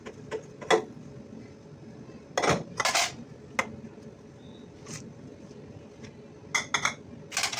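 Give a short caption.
Dishes being washed by hand at a stainless steel sink: plastic bowls, plates and cutlery knocked and set down in irregular clinks and clatters, with a few short bursts of rubbing from a soapy sponge. A faint steady hum runs underneath.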